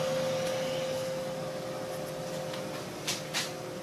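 Steady electrical hum with one constant mid-pitched tone from a Tormach PCNC 1100 mill's control cabinet just powered up, its stepper motor drivers energised. It fades slightly, and two light clicks come a little over three seconds in.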